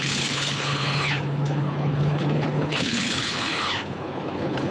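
Impact wrench with an impact socket, run in two short bursts to spin the nuts off an ATV wheel spacer. Each burst winds down in pitch as the trigger is released.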